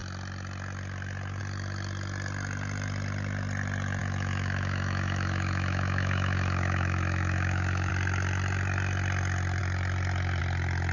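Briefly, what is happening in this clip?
John Deere tractor's diesel engine running under load while pulling a disc harrow through soft soil.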